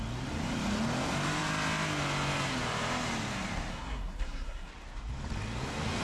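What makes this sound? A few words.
jeep engine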